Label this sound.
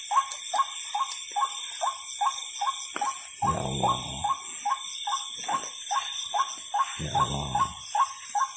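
animal call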